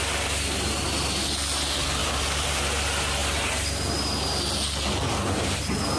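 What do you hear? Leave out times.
Carpet-cleaning extraction wand hissing with spray and suction over a steady machine hum.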